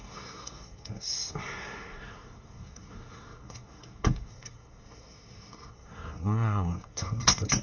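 Handling noise of fingers working at a hot-glued ribbon-cable connector and circuit board inside a metal equipment chassis: scattered small clicks and scrapes, with a sharp click about four seconds in and the loudest near the end.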